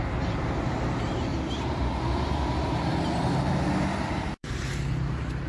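Intercity coach's diesel engine running as the coach moves through the bus terminal, growing louder about three to four seconds in. The sound drops out completely for an instant a little after four and a half seconds.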